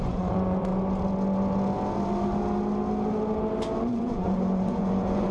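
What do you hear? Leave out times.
VW Lupo GTI Cup race car's 1.6-litre four-cylinder engine heard from inside the stripped cabin, running hard at high revs under racing load. The engine note holds mostly level with a few sudden steps in pitch, over steady road noise and occasional sharp clicks.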